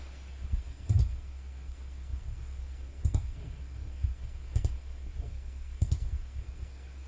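Four light clicks with soft knocks, a second or two apart, over a faint steady low hum: small objects being handled and set down on a table close to the microphone.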